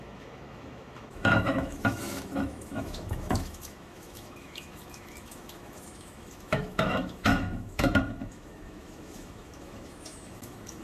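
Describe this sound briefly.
Tap water running into a stainless-steel sink while a glass microwave turntable plate is washed. There are two spells of clattering as the glass knocks against the sink.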